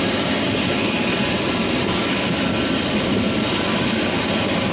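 A stopped car heard from inside its cabin: a steady low rumble with an even rushing noise over it.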